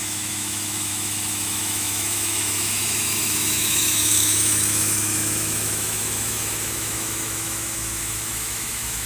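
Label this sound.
dump truck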